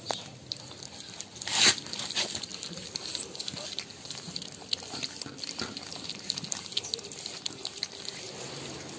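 Several pug puppies lapping and chewing wet mash from a steel plate: a string of irregular small wet smacks and clicks, with one louder smack about one and a half seconds in.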